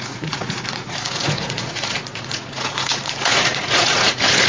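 Crinkling, rustling handling noise with small clicks, louder in a few bursts from about three and a half seconds in, as the bangles are handled and put away.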